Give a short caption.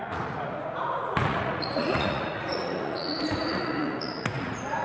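Basketballs bouncing on a hardwood gym floor during play, mixed with players' voices calling out, in an echoing hall.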